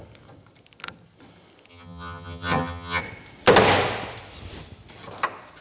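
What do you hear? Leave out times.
Sheet steel being handled and fitted: a repair patch tapped and clicked against the edge of a car's roof skin.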